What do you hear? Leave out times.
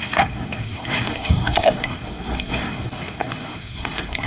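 Jaguar biting and chewing raw chicken, with irregular crunching and a few loud sharp cracks.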